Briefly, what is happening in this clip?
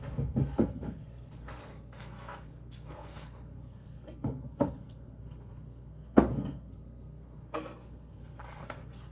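Kitchen clatter.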